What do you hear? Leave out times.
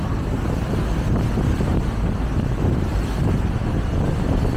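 River tourist boat under way: its engine runs steadily, and wind buffets the microphone in frequent short gusts.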